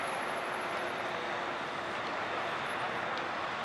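Steady city street traffic noise: cars running along a road, an even wash of sound with no single event standing out.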